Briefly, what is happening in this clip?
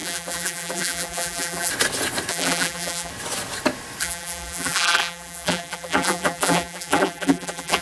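Hand Torx screwdriver undoing screws in the metal top frame of a Jura espresso machine: irregular clicks, taps and clinks of the bit and loosened screws against metal, coming in scattered clusters.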